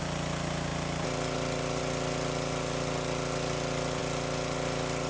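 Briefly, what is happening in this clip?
Engine of a water pump running steadily while it draws water out of a lake.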